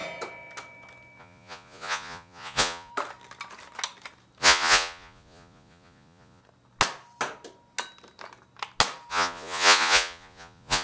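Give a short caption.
Nerf Rough Cut 2x4 pump-action dart blaster fired over and over: irregular sharp pops as darts leave the barrels.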